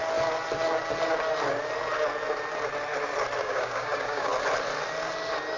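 Stick blender running steadily in a pot of tomato soup, puréeing it smooth; the motor holds one even pitch throughout.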